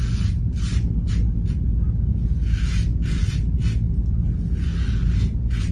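Henson safety razor with a Feather blade scraping through lathered beard stubble in a run of short, repeated strokes, faint.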